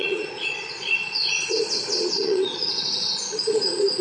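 Wild birds singing outdoors: runs of short repeated high notes, then quick high trills about halfway in, over a fainter, lower call.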